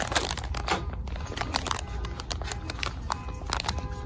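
Clear plastic packaging crinkling and crackling in the hand, an irregular run of small crackles.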